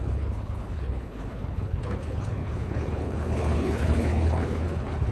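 City street traffic with a steady low rumble; a passing vehicle swells louder about four seconds in and then fades.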